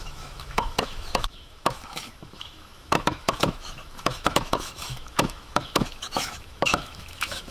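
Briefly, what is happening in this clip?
Knife chopping food on a chopping board.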